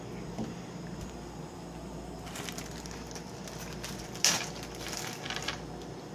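Plastic bag or food packet crinkling as it is handled, in a few short crackly bursts about two seconds in and again around four to five and a half seconds in.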